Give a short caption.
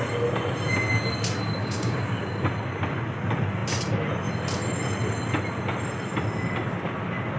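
New York subway train running through a yard: a steady rumble of wheels on the rails, with high metallic squeals from the steel wheels and scattered clanks.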